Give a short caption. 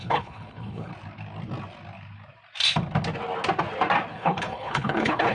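A Beyblade top whirring as it spins on a plastic stadium floor.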